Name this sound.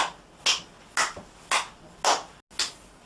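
clapping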